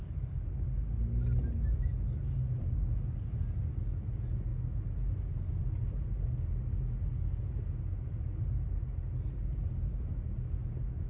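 Steady low rumble of road and engine noise inside a moving car's cabin as it drives along a snow-covered road.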